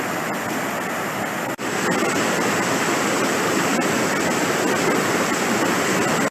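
Fast-flowing floodwater rushing and churning, a steady noise of moving water. It breaks briefly a little over a second in, comes back louder, and cuts off suddenly near the end.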